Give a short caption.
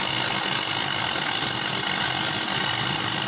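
Oxy-fuel cutting torch on a CNC cutting machine burning through 20 mm mild steel plate: a steady, loud hiss of the cutting oxygen jet, with a faint steady hum underneath.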